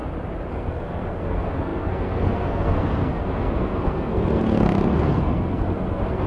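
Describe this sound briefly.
Motorcycle riding on the road.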